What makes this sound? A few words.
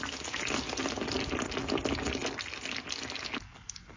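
simmering sauce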